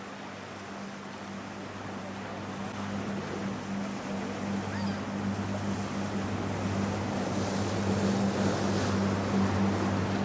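A passing general cargo ship's engine gives a low, steady hum, under rushing water from the wash along its hull and the wake waves. The rushing grows steadily louder as the ship goes by.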